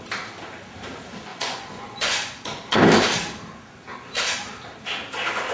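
Irregular short clicks and knocks, the loudest a heavier knock about two and a half seconds in, with a quick run of fine clicks near the end.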